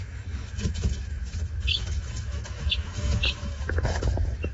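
Young chicks peeping faintly, a few short high peeps from about two seconds in, with light clicks and rustles in the shredded-paper bedding.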